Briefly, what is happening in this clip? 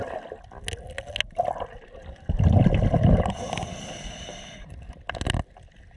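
Scuba diver breathing through a regulator underwater.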